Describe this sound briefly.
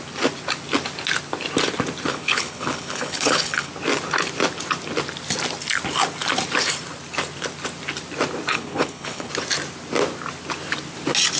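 Close-miked eating of papaya salad: a steady run of crisp crunches and chewing.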